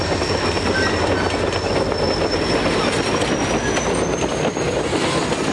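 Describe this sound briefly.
Southern Pacific passenger train rolling past, its wheels running on the rails with a thin high squeal above the noise.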